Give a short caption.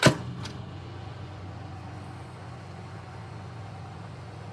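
A Moulinex microwave oven's door is shut with a few sharp clicks and knocks.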